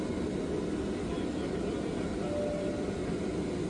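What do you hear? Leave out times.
Steady cabin drone of an Embraer C-390 Millennium in cruise flight: its two turbofan engines and the airflow over the fuselage, heard from inside the cabin.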